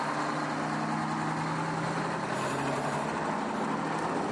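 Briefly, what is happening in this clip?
Detroit Diesel 6-71 two-stroke diesel in a 1948 GMC AD 950 truck, running loudly as the truck rolls slowly past at close range.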